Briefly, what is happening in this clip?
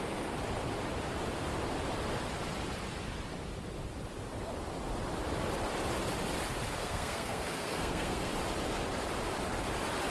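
Surf breaking and washing up the beach in strong wind, with wind rumbling on the microphone.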